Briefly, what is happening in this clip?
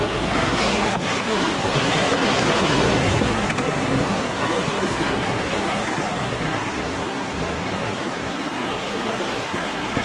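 Muddy, flood-swollen creek rushing and splashing through small rapids around a stand-up paddleboard riding down it, with wind buffeting the microphone.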